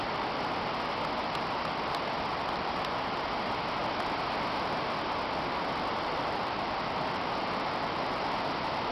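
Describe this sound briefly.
Whitewater rushing over a rock ledge in a river at high water, a loud, steady wash that holds even throughout.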